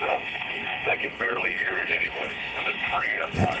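Lower-sideband voice from a ham station on 7200 kHz coming through the speaker of a Rohde & Schwarz EK 893 HF receiver, thin and cut off above about 3 kHz by its 3.1 kHz filter while the passband tuning is being set.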